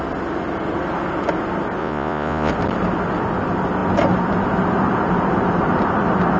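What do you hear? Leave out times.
Cabin noise inside a moving kei one-box van: steady engine hum and road noise that grows gradually louder as the van gathers speed. A few short, sharp clicks come through.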